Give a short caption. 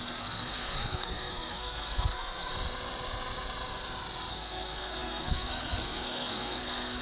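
Electric radio-controlled model helicopters flying close by: a steady high-pitched motor and gear whine with rotor whoosh.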